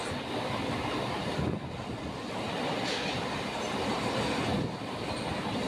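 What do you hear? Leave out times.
A moving passenger train heard from its open door, its wheels clattering over the rails at speed with steady running noise.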